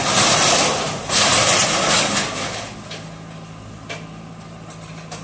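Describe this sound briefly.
JCB backhoe loader's diesel engine running while its bucket works demolition rubble.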